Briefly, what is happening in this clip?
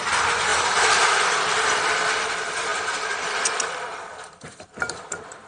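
Metal clicks and clinks as the brake caliper and its bolts are handled and offered up to the rear disc.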